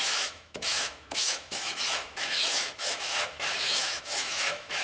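P180 sandpaper on a cork block rubbed back and forth by hand over a chisel-rounded wooden corner, smoothing out the last lumps of the curve: about ten brisk rubbing strokes, roughly two a second.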